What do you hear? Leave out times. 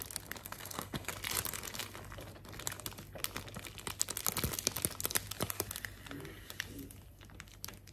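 Plastic zip-lock bag crinkling as it is handled and opened.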